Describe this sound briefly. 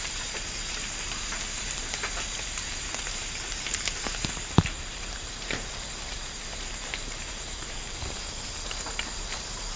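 A night insect chorus of crickets or katydids shrilling steadily at several high pitches.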